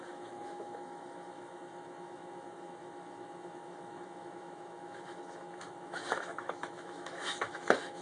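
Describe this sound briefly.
A cat clawing and scrabbling at a corrugated cardboard scratcher.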